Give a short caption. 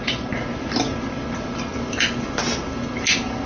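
A person chewing food with an open mouth, close to the microphone.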